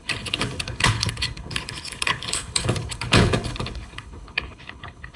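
Small, irregular plastic clicks and scrapes of a plastic spudger and fingertips working a speaker cable's connector loose from its socket on a laptop motherboard, with two louder clicks among them.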